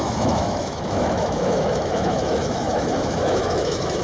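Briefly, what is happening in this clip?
A-10 Thunderbolt II's twin TF34 turbofan engines running on the ground, a steady rush with a high whine.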